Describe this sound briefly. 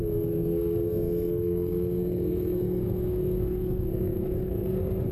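Volkswagen Golf GTI Mk6's turbocharged 2.0-litre four-cylinder engine heard from inside the cabin, accelerating hard out of a corner down a straight.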